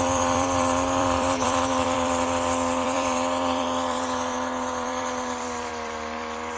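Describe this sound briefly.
Mercedes OM606 straight-six diesel in a Land Rover Defender, held at high revs as the truck climbs through deep snow with its wheels spinning. The engine note stays high and steady.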